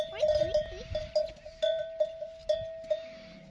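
A single-pitched metal animal bell clanking about a dozen times at irregular intervals as it is jostled, each strike ringing on. The clanking starts a moment in and thins out toward the end.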